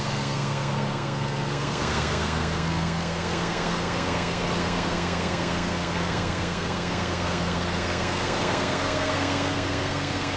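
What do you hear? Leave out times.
Single-engine propeller trainer's engine and propeller running at takeoff power, heard inside the cockpit as a loud, steady drone.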